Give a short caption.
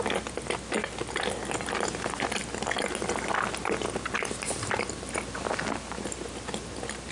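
Close-miked chewing of soft, sticky mochi: irregular wet mouth clicks, smacks and squelches.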